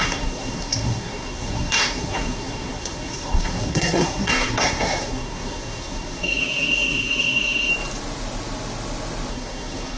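Clamp multimeter's continuity beeper sounding a steady high beep twice, each about a second and a half long, as the probes touch across a removed rectifier diode: the diode is shorted. A few sharp clicks and knocks come in the first half.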